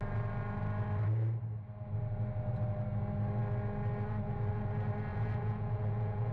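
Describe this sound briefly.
A Toyota race car's engine heard from inside the cockpit, running loud under load, with its pitch stepping at gear changes a few times.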